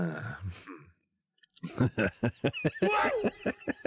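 Non-speech vocal sounds from a person: a falling drawn-out cry in the first second, then about two seconds of rapid choppy bursts in the manner of laughter.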